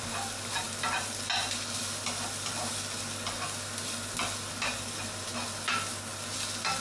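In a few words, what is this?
stir-frying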